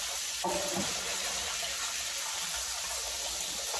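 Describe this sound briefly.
Lardons (diced bacon) sizzling in oil in a hot frying pan.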